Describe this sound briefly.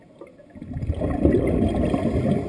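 Scuba diver breathing through a regulator, heard underwater.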